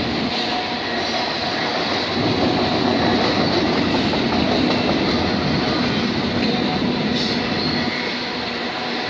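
Freight train of enclosed autorack cars rolling past: a steady rumble of steel wheels on the rails, with a faint, steady high whine over it.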